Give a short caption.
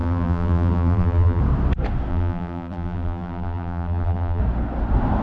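Outdoor street noise with a car passing on the road.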